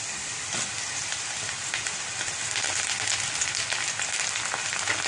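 Mustard seeds, chopped garlic and curry leaves sizzling in hot oil, a steady hiss with crackles and pops that come more often from about three seconds in.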